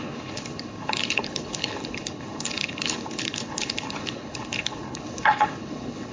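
A roller pressed and rolled over a thin plastic stencil on polymer clay, with light clicks and crinkles from the plastic sheet. Near the end come a few louder, sharper handling knocks and rustles.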